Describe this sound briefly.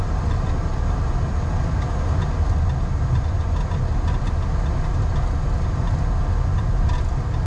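Airliner cockpit noise while taxiing: a steady low rumble of the engines and rolling aircraft, with a few faint clicks scattered through.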